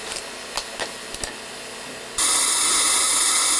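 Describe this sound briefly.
Mac OS 9 Sound control panel speaker test played through a Power Macintosh 7300.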